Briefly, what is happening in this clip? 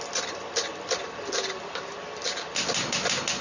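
Kitchen knife chopping a green onion on a wooden cutting board.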